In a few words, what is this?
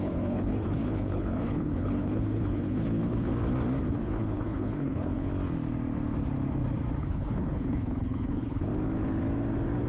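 dirt bike engine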